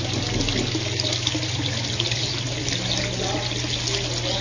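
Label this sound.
trickling water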